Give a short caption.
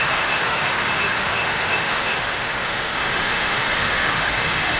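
3-rail O-scale model freight train rolling past, a steady rolling noise of metal wheels on the track.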